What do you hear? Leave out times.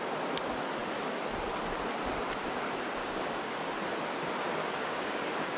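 Mountain stream rapids rushing steadily over rocks.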